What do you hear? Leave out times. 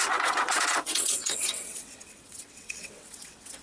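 Metal clinks, knocks and rattles from unclamping a workpiece from a lathe angle plate: the clamp bar, nuts and threaded rods are handled, and the acetal block is lifted off.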